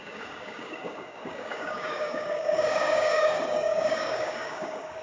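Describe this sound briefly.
Electric trains passing close by.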